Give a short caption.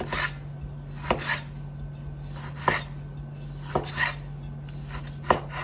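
Chef's knife dicing tomatoes on a bamboo cutting board.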